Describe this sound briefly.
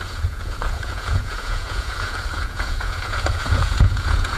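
Plastic sledge sliding down a snowy slope: a steady low rumble from the ride, with a few knocks as it bumps over the ground.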